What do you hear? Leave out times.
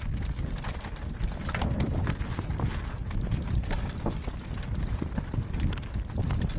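Mountain bike rolling fast downhill over a loose, rocky dirt trail: tyres crunching over gravel and stones, with many sharp clicks and knocks as the bike rattles over rocks. Wind rumbles heavily on the helmet-mounted microphone.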